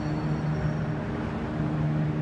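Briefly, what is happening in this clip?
Steady low mechanical drone of machinery running.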